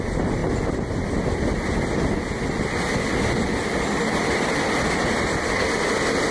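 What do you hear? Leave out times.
Train running along the track, heard from aboard: a steady rumble of wheels on rail mixed with wind on the microphone.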